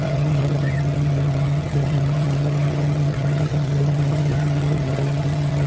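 Speedboat engine running steadily at an even pitch, heard from aboard the boat.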